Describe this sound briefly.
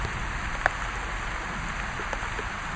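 Steady rain with scattered sharp clicks of individual drops.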